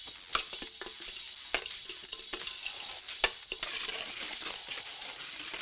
Montreal: Ave. Coronation to Ave. Somerled - Ave. Coronation to Ave. Somerled
3 January 2009, 16:00